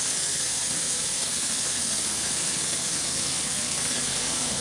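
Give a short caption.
Pressure washer engine running steadily while a rotary surface cleaner is pushed over a concrete sidewalk, its water jets making a constant hiss.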